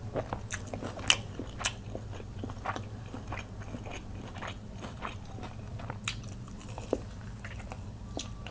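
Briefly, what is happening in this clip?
Close-miked chewing of hand-fed mouthfuls of fried rice and butter chicken: many short wet mouth clicks and crunches of biting and chewing, over a steady low hum.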